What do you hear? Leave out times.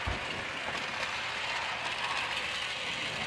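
Small motor and plastic gear train of a solar-powered HO-scale model bullet train whirring steadily as it runs around the track.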